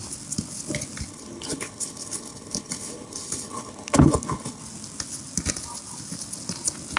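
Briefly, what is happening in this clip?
Hands crushing and crumbling lumps of reformed gym chalk in loose chalk powder: irregular soft crunches and crackles, with a few louder snaps.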